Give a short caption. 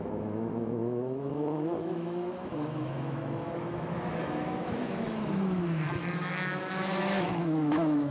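A string of endurance race cars (prototypes and GT cars) pass at speed one after another.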